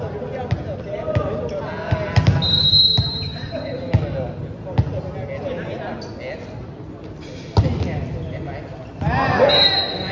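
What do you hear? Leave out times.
A volleyball bouncing and knocking on a hard gym floor.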